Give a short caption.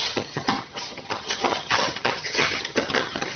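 Cardboard USPS Priority Mail box being torn open by hand.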